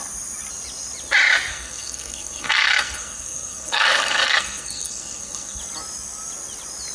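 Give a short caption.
Tropical birdsong ambience: small birds chirping throughout, broken by five loud, harsh macaw squawks.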